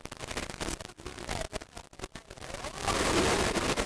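Small dogs snuffling and sniffing at each other right by the microphone: irregular crackly bursts of breath and rustling fur, loudest a little after three seconds in.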